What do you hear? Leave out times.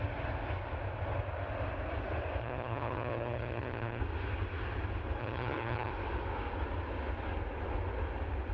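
Airbus A380's four jet engines at takeoff thrust during the takeoff roll.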